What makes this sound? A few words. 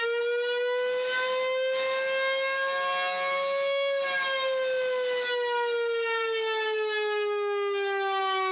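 siren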